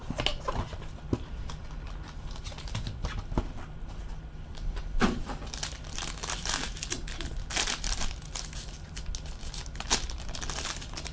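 Gloved hands crinkling and tearing open a foil trading-card pack wrapper: irregular crackles and rustles that grow busier about halfway through, over a low steady hum.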